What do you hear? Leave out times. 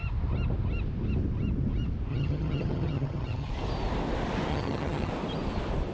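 Surf washing on a beach with wind rumbling on the microphone.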